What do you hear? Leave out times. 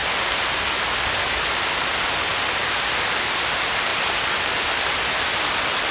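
Steady, even hiss of rain with no distinct drops or thunder.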